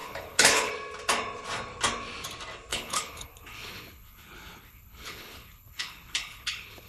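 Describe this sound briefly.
Small ratchet wrench clicking and knocking against the wire fan grille of an air-conditioner condenser as its bolts are worked loose, a little at a time. Several ringing metal clanks come through it.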